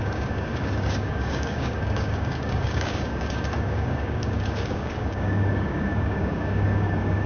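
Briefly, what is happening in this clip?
Plastic packaging crinkling and small containers clicking as a takeout order is packed into a plastic carrier bag.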